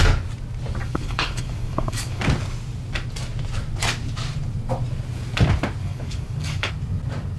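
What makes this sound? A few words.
door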